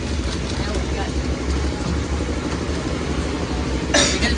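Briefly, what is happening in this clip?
Steady low rumble of street traffic with faint background voices.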